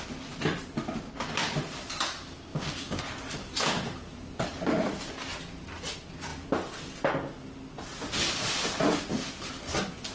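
A polystyrene packing insert and a cardboard box being handled: a string of separate knocks, scrapes and squeaks as the foam insert is pulled out of the box, then a rustle of plastic wrapping about three-quarters of the way in.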